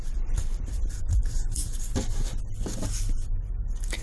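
Windage knob of a Magpul MBUS Pro steel rear sight being turned by hand: a run of small, irregular detent clicks, the positive click adjustment, with one sharper click a little before the middle, mixed with light handling of the sight.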